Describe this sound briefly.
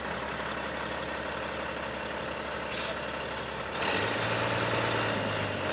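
The Cummins N14 inline-six diesel of a 1999 Peterbilt 379 truck tractor running as the tractor drives slowly. The engine note rises and falls with the throttle.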